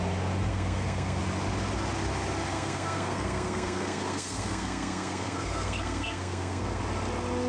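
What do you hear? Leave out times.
Bus engine running steadily with a low hum as the bus moves slowly over a dirt road.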